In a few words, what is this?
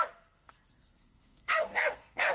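dog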